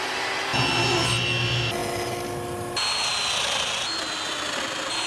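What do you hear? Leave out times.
Power saws cutting walnut in quick edited succession.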